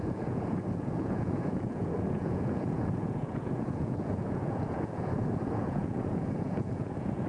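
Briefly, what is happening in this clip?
Steady rush of wind over the microphone held out of the cab window of a PKP SP32 diesel locomotive at speed, with the locomotive's running noise and the wheels on the rails as a continuous rumble underneath.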